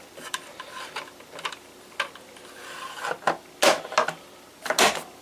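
Blue plastic housing cover of a Yihua 939D soldering station being handled and fitted back onto its base: light clicks and rattles, then two louder knocks about three and a half and four and a half seconds in.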